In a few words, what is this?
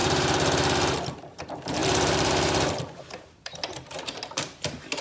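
sewing machine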